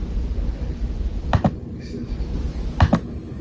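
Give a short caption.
Mouse-button clicks while working through a software installer on a laptop.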